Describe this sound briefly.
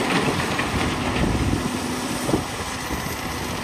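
Komatsu PC450LC hydraulic excavator's diesel engine running steadily under load while the bucket digs and scrapes through broken rock.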